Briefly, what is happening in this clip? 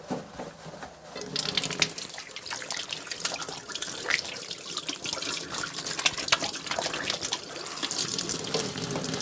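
Kitchen handling sounds: plastic food packaging and a plastic grocery bag rustling and crinkling, with knocks and clatter of items being moved.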